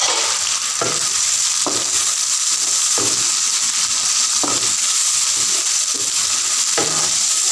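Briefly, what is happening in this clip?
Chopped tomatoes sizzling in hot oil with browned onions and green chillies in a non-stick pan.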